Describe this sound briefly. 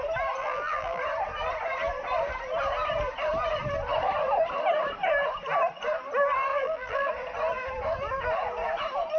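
A pack of hunting beagles baying continuously on a wild boar, many voices overlapping.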